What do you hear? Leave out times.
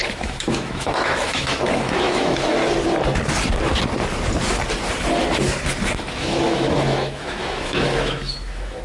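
A heavy nylon tactical backpack being handled on a table: fabric rustling and scraping, with irregular knocks and clicks from straps and buckles as the pack is lifted and turned over.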